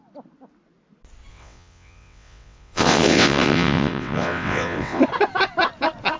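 A single loud shot from a large-calibre Desert Tech long-range rifle about two and a half seconds in, a sharp crack whose report trails off over more than a second. A quick string of shorter sharp sounds follows.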